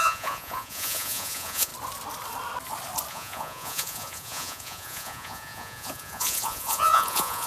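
Chickens clucking, in short calls that come and go.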